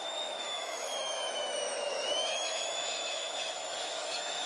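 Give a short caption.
A few light clicks and handling knocks on steel.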